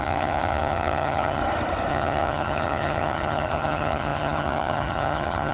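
Tractor engine running steadily under load as it pulls a SUNKING potato digger, which lifts soil and potatoes from the row.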